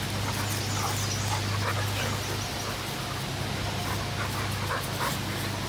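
A springer spaniel and a pit-bull-type dog play-wrestling: panting and short, scattered scuffling sounds over a steady low hum.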